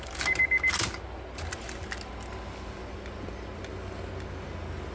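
Car keys jingling and the ignition key being turned in a Honda S2000. A short, high beep comes about half a second in, then a sharp click about a second in, over a low steady hum.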